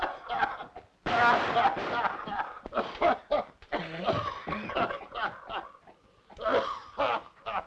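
Several men coughing and choking hard from tear gas, in irregular fits that thin out over the last few seconds.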